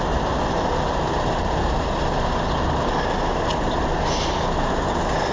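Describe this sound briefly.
Steady low rumble of street traffic from a queue of cars, picked up by a helmet-mounted camera.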